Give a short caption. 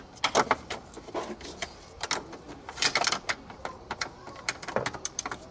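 Large socket ratchet clicking in short irregular runs, with scattered metallic knocks of the tool, as engine bolts are loosened and backed out.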